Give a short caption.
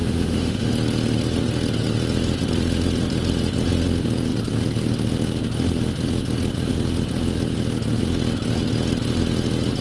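1989 Jeep Cherokee XJ's 4.6-litre inline-six idling steadily.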